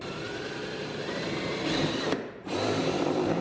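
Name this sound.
power drill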